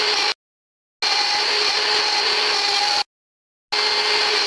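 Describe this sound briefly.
A small power tool's motor running with a steady whine as it trims down a plastic part of the surge device.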